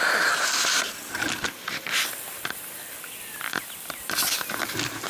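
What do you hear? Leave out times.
Light clicks and clinks of a bridle being handled, its metal buckles and bit knocking as the straps are sorted.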